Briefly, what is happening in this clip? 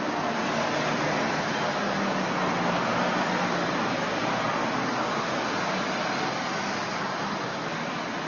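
Road traffic passing on a multi-lane street.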